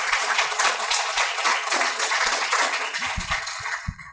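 Audience applauding, many hands clapping together, the applause dying away about four seconds in.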